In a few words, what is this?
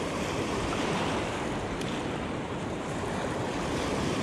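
waves and wind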